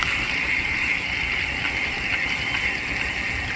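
Baitcasting fishing reel whirring steadily as a hooked fish is reeled in on a bent rod, stopping near the end, over low wind and water rumble.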